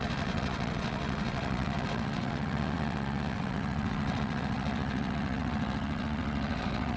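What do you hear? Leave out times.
Wood-Mizer LX150 portable band sawmill running steadily as its blade takes a flattening pass across the tops of upright log rounds.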